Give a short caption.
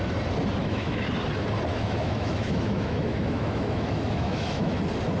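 Freight train tank cars rolling past at close range, their wheels clattering steadily over the rails.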